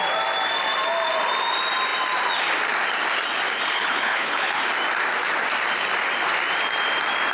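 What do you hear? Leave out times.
Wedding guests applauding: many people clapping steadily.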